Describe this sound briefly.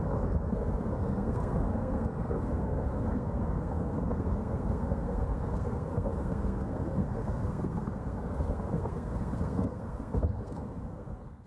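Deep, steady rumble of a huge rockfall, a mass of rock and debris cascading down a steep cliff face after a controlled demolition blast.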